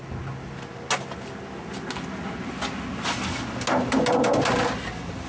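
Blows in a staged fight: a single sharp knock about half a second in, then a quick flurry of five or six knocks and thuds about three and a half seconds in.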